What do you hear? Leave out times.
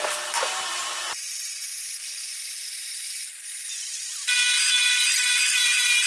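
Sharp clicks and knocks of wooden boards being handled on a bench.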